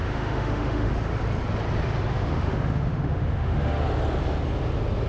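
Steady riding noise from a motor scooter under way, heard from the rider's seat: the small engine running and a constant rush of wind and road noise, with most of the rumble low down.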